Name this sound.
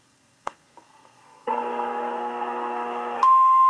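emergency alert tone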